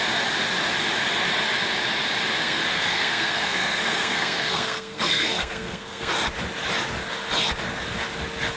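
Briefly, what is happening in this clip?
A vacuum cleaner running with a steady whine, its crevice nozzle sucking dust out of a cloth vacuum bag.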